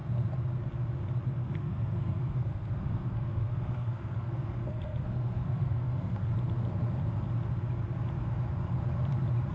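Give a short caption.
A steady loud low rumble.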